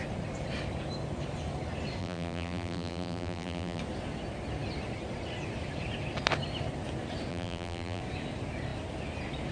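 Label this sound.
outdoor ambience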